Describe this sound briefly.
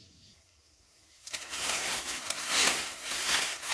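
Black plastic trash bag being pulled and handled.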